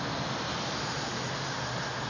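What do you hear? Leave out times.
A KTM Komuter electric commuter train pulling into the station.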